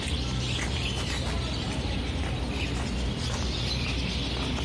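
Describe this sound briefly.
Small birds chirping on and off over a steady low background hum.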